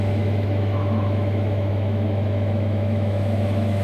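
Steady low electrical hum with a light hiss, from a bathroom extractor fan running.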